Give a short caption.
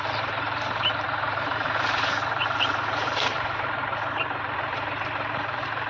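Tractor engine driving a PTO water pump, running steadily near idle and growing gradually fainter with distance, with scattered short clicks and rustles.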